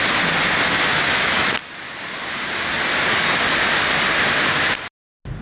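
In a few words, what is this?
water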